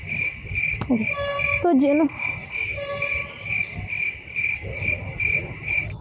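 Cricket chirping loudly and close, a high pulsed trill at about two to three chirps a second, stopping suddenly near the end. Two short wavering pitched calls break in about one and two seconds in.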